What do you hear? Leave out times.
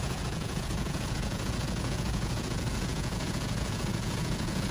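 Automatic car wash heard from inside the car.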